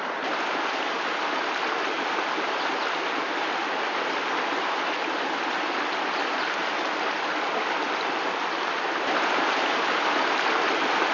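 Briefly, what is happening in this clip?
Shallow stream running over rocks: a steady rush of water.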